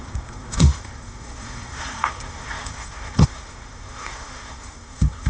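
Peeled bananas being laid into a small nonstick frying pan over butter and coarse sugar: two sharp knocks against the pan, a light click, then two soft thumps near the end.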